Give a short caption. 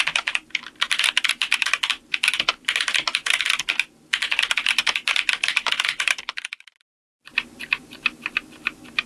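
Fast continuous typing on a mechanical keyboard with Kailh Super Speed Silver linear switches, ABS double-shot Cherry-profile keycaps, an FR4 plate and an aluminium case: dense keystroke clatter with brief pauses.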